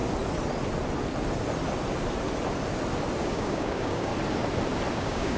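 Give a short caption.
Steady rush of heavy rain falling, with wind buffeting the microphone.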